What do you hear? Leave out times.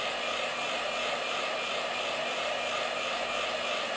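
Handheld iTeraCare wand's internal fan whirring steadily and evenly, on the lowest speed setting.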